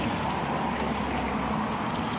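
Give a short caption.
Street traffic noise.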